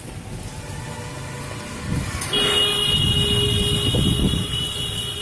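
Storm wind gusting against the microphone with rain hissing, the gusts heaviest in the middle. About two seconds in, a steady high-pitched tone starts and holds.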